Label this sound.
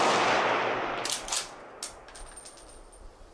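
rifle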